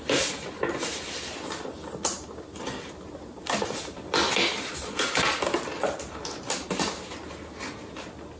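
Cardboard toy box being handled and its top flap opened: an irregular string of soft scrapes, taps and clicks, the loudest about four and a half seconds in.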